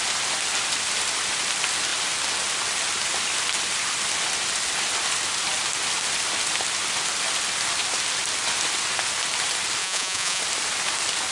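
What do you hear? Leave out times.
Steady soft rain: an even hiss of falling rain with a few sharper drop ticks here and there.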